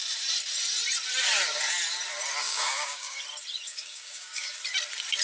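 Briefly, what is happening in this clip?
Petrol with a little oil mixed in poured through a small plastic funnel.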